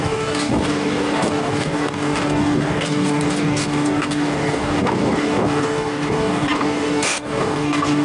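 A steady machine hum, with scattered knocks and taps over it.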